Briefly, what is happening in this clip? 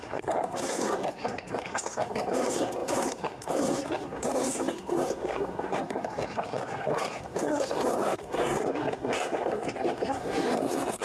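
Close-miked mouth sounds of eating skewered offal and noodles in chili oil: steady wet chewing and smacking, a dense run of small sticky clicks and crackles, with slurping as noodles are sucked in.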